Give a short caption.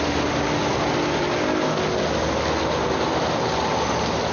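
Motorboat engines running with a steady drone under the rush of waves and surf, and wind buffeting the microphone.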